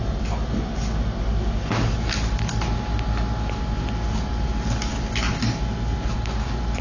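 Hands working a clear plastic sheet and adhesive tape against cardboard: faint rustling, with a few sharp crinkles, two about two seconds in and a small cluster around five and a half seconds.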